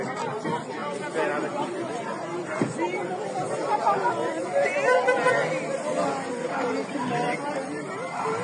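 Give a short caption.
Chatter of onlookers' voices.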